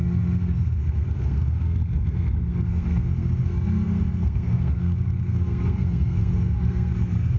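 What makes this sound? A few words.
jet boat engine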